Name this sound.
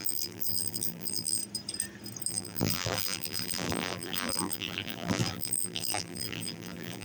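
animal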